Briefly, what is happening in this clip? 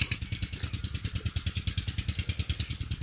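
An engine idling, with a steady, rapid, even beat and a low rumble under a clattering top.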